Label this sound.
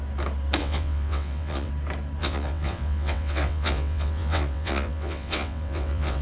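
bar end weight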